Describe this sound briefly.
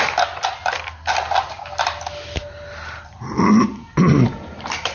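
Plastic toy train and carriages clicking and knocking against plastic toy track as a child handles them.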